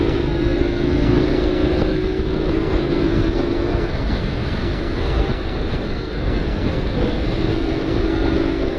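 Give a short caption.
Honda NC750X parallel-twin engine running as the motorcycle rides along, under heavy wind rumble on the bike-mounted camera's microphone.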